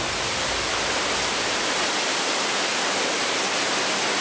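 Steady rushing of flowing stream water.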